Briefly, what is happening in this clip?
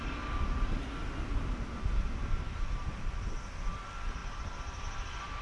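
Airbus A320neo's Pratt & Whitney PW1100G geared turbofan engines during the landing rollout as the airliner slows on the runway: a steady low rumble with a thin, steady whine of fan tones.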